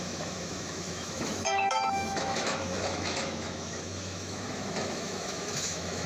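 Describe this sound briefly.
SANY SY210C excavator's diesel engine running steadily under working load, with scattered clanks and knocks as the bucket works among broken rock.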